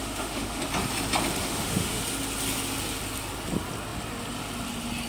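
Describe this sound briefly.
Excavator diesel engine running steadily.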